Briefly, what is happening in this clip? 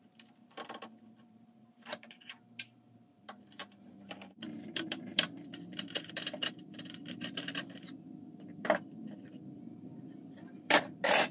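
Small metal parts being handled while a game console is taken apart: irregular clicks and taps of screws, screwdriver and the metal shield on the bench.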